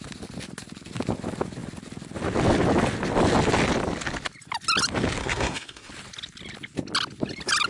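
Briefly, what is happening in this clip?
Mountain bike riding down a rough trail: tyres rolling over rock and gravel with a steady run of rattles, clicks and squeaks.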